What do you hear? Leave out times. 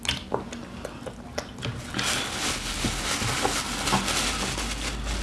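A few soft eating and lip-smacking clicks.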